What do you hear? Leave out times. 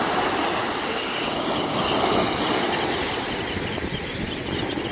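Ocean surf breaking and washing up a sandy beach, the hiss of the water swelling and easing as each wave comes in, with some wind noise on the microphone.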